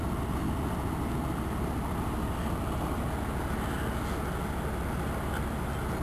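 Steady low rumbling background noise on the camera's microphone, with no distinct events standing out.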